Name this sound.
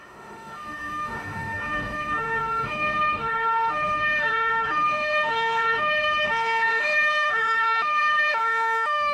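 police siren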